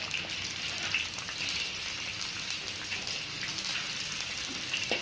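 Garlic, onion and lemongrass frying in hot oil in a wok, sizzling steadily with many small pops.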